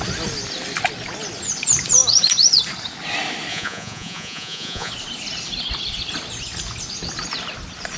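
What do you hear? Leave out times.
Birds chirping and singing faintly in the shoreline trees over quiet open-air background noise, with a few light clicks.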